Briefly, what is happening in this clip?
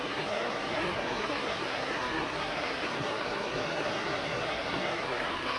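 Steady rushing roar of copper-smelter works, with a faint underlying hum, while molten slag runs from the pouring ladle into a cast-iron slag wagon.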